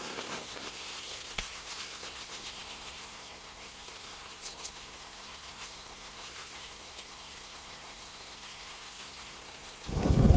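A steady, thin hiss of wind and water rushing past an RNLI inshore lifeboat underway, with little low sound in it. Near the end, a sudden loud low rumble of wind buffeting the microphone cuts in.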